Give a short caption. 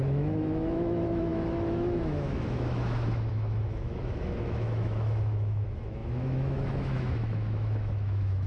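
Off-road ATV or UTV engine under riding throttle.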